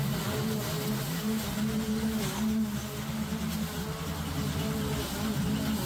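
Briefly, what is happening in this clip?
Petrol walk-behind lawn mower engine running under load as it cuts through long, overgrown grass, its pitch wavering and dipping at times as the thick grass drags on it.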